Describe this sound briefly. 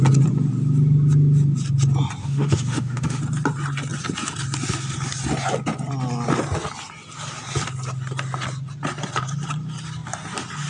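Hands handling and opening a cardboard box: scraping, tapping and rustling of cardboard with many small clicks, over a steady low hum.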